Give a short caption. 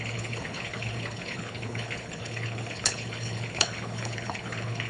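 Chicken leg pieces deep-frying in hot oil: a steady crackling sizzle, with a constant low hum underneath and a few sharp clicks.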